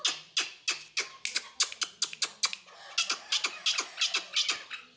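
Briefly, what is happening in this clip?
Chukar partridge calling: a series of short, sharp chuck notes.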